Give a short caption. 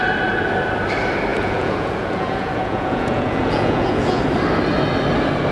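Steady background noise of a large indoor exhibition hall, a constant wash with a low hum, faint voices and a few short held tones.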